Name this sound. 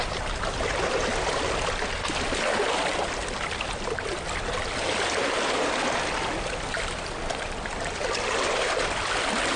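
ocean waves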